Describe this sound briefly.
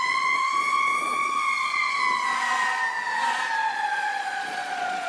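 Fire engine's siren sounding a wail.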